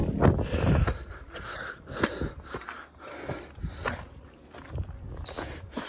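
A hiker breathing hard while climbing, in repeated hissy breaths, with footsteps and scrapes on rock and loose stone.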